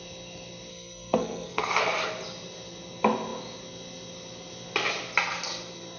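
Metal spoon clinking against a glass dessert bowl and a pan while caramelized banana is spooned out: a few separate sharp taps, with a short scrape about two seconds in.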